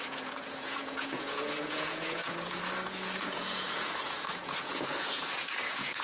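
A sheet of printer paper being rolled and creased by hand on a wooden desk: rustling and crinkling with sharp crackles, the loudest about two seconds in and near the end.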